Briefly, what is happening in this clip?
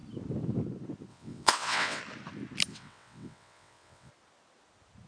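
A Ruger Wrangler .22 LR single-action revolver fires six shots of 40-grain CCI Mini Mag ammunition.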